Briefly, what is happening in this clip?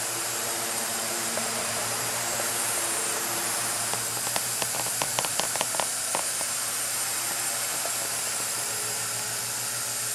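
Walkera 4G6S micro electric RC helicopter flying, its motors and rotors giving a steady whine.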